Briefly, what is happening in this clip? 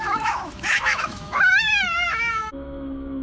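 Domestic cats yowling at each other in a standoff: long drawn-out caterwauls that rise and fall in pitch.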